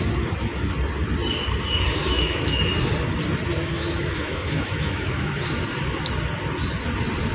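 A bird chirping repeatedly in the background: short, high notes a little more than once a second, faint over low background noise, with one thin held whistle early on.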